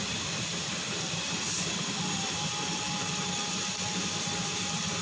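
Gas stove burner running with a steady roar and a low hum under it, heating an empty aluminium pot; a faint thin tone joins about halfway.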